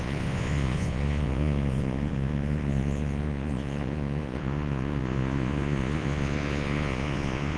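Outdoor street noise with a vehicle engine running steadily, its hum stopping about halfway through; general traffic noise continues after.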